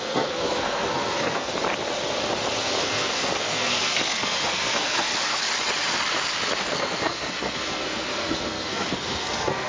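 Steady, loud noise of a military convoy on the move: engines and tracks of tracked armoured vehicles passing at speed, with wind on the microphone.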